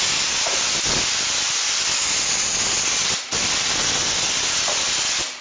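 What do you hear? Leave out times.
Compressed-air gravity-feed spray gun hissing as it sprays epoxy primer in long passes.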